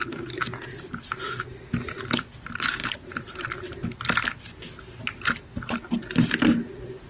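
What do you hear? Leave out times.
Paper and card-making supplies being handled close to the microphone: irregular crinkles, rustles and small taps.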